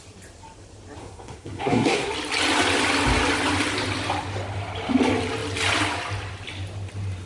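Dual-flush toilet flushing: a rush of water starts a little over one and a half seconds in, runs steadily for a few seconds and tapers off near the end, with a dull thump partway through.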